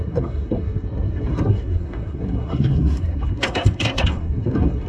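Wind on the microphone and water lapping at a small aluminium boat's hull, making a steady low rumble, with a short run of sharp knocks and clatter about three and a half to four seconds in.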